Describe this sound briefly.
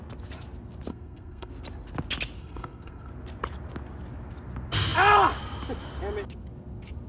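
Tennis rally on a hard court.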